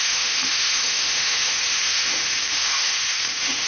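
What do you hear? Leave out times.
Sliced onions and green peas sizzling in hot oil in a kadhai, with a steady hiss. A metal spatula stirs them, its scrapes and taps on the pan coming as short sharp clicks throughout.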